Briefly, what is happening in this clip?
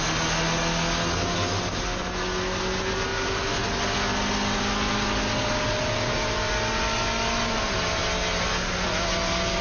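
Spec Miata race car's four-cylinder engine at racing speed, its pitch climbing through the revs and dropping back at each gear change, over a steady rush of wind and tyre noise.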